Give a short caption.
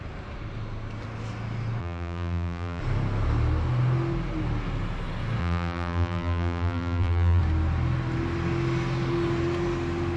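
A few sharp knocks.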